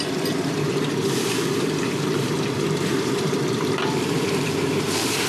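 Kitchen gas burner running with a steady low rumble under a pot of water being brought to the boil, with a couple of faint clicks.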